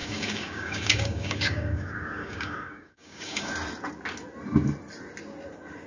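Gas stove burner being lit: a few sharp ignition clicks and a low rush as the gas catches, followed by a dull knock about four and a half seconds in.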